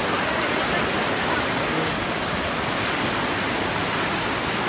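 Brown floodwater rushing over a road in a fast, churning torrent: a steady, even rush of water.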